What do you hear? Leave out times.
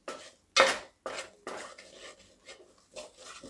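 Metal utensil scraping and knocking against an aluminium pot while stirring a thick gram-flour dough, stirred so that no lumps form. The strokes are irregular.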